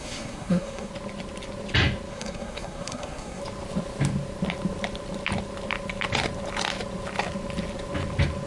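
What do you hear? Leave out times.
Rough collie crunching and chewing a dog biscuit and picking the crumbs off a carpet: irregular crunches and clicks, a few sharper than the rest.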